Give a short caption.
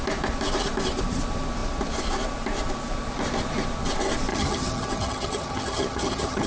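Felt-tip marker writing on paper: faint, short scratching strokes, one after another.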